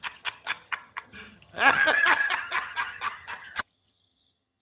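A man laughing hysterically in rapid 'ha-ha-ha' bursts, about five a second, swelling into a louder, drawn-out high laugh about one and a half seconds in, then cutting off suddenly with over a second left.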